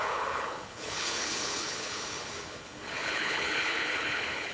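A woman breathing slowly and audibly while holding a yoga lunge: long, even breaths of about two seconds each, one after another.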